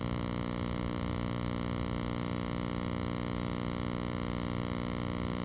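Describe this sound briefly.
A steady, unchanging hum with many overtones, holding the same pitch and level throughout.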